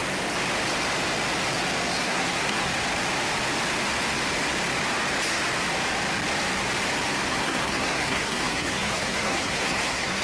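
Go-kart engine running under load, heard from a camera mounted on the kart: loud and overdriven, mostly an even noisy wash with a faint engine note underneath.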